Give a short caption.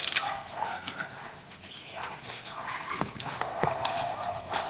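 Crickets chirping steadily in a continuous high trill, over irregular crisp snaps as yardlong beans are broken into pieces by hand.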